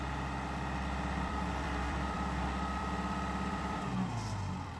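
Kubota M7040 tractor's diesel engine running steadily as the front loader lowers its bucket, with a faint high whine over it. About four seconds in, the whine stops, the engine speed drops and the sound gets a little quieter.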